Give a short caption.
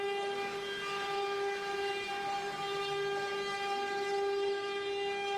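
Spindles of a 12-spindle cylinder-engraving CNC router running together as a loud, steady whine that holds one pitch.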